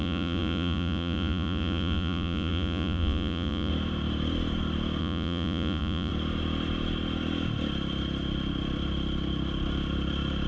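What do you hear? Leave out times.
Off-road dirt bike engine running continuously on a trail ride.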